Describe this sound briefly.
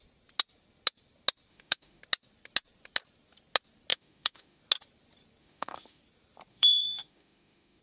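Metal chisel tapping and chipping at wet rock around an embedded crystal.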